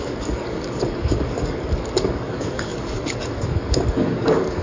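A hand squishing raw chicken pieces through a thick yogurt-and-spice marinade in a metal bowl, with irregular small wet smacks and clicks.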